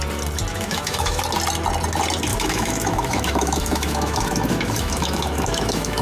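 Thick reduced barbecue sauce pouring through a plastic funnel into a glass whiskey bottle, a continuous wet pouring with fine crackles as the bottle fills.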